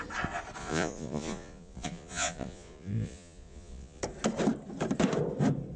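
Irregular scraping, rubbing and light knocks as a telescoping magnetic pickup tool is poked around among the parts of a truck's engine bay, fishing for a dropped bolt.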